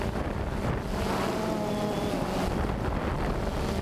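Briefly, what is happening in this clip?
DJI Phantom 2 quadcopter's motors and propellers heard from the camera mounted on it: a buzzing hum whose pitch keeps shifting up and down as the throttle changes, with wind buffeting the microphone.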